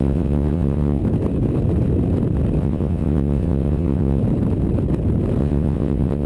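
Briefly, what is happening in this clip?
Mazda MX-5 roadster driven at speed with the top down: steady, loud wind rush buffeting the microphone in the open cockpit, mixed with the car's engine and road noise.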